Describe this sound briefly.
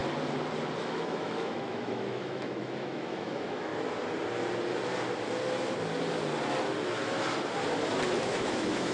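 A pack of street stock race cars running at racing speed, many engines overlapping at once, their pitches rising and falling as they pass.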